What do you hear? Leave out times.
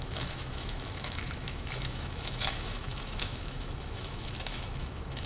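Small plastic bag crinkling and rustling as a wired connector is taken out of it and handled.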